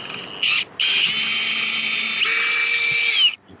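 Cordless drill with a hex nut-driver bit backing out a screw from a metal roof seam: a short burst, then about two and a half seconds of steady whine that steps up in pitch partway through and cuts off suddenly.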